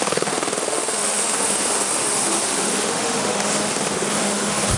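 A red Airbus AS350 Écureuil light helicopter hovering, its rotor running steadily with a fast, even chop. A deeper rumble swells in just at the end.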